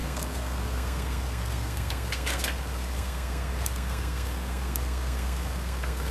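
Charcoal satay grill hissing steadily over a constant low rumble, with scattered sharp ticks through it.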